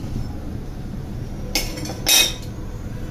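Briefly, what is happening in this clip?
A few sharp metallic clinks of kitchenware.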